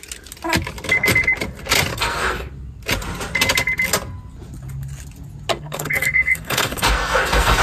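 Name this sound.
car chime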